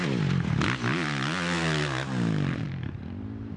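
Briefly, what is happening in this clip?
Suzuki four-stroke motocross bike's engine ridden hard, revving up and dropping back over and over, its pitch climbing with each throttle roll-on and falling at each shift or chop of the throttle.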